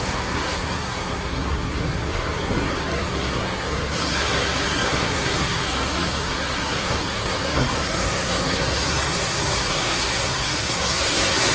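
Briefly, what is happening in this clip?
Diesel engines of excavators running steadily as they dig and swing.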